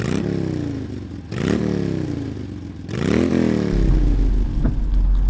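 Engine revved three times, about a second and a half apart, each rev climbing quickly in pitch and then dying away. About two thirds of the way through, a steady low engine hum sets in.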